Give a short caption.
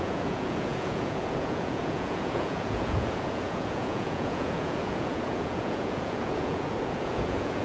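Heavy ocean surf breaking and churning among rocks, a steady wash of foam and spray.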